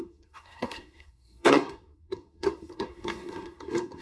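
Hollow plastic toy mountain pieces knocking and clicking as they are handled and set in place: a few irregular knocks, the loudest a little under two seconds in.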